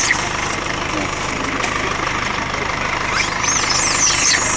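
Steady low hum of an idling engine, with a run of short high-pitched chirping calls from about three seconds in.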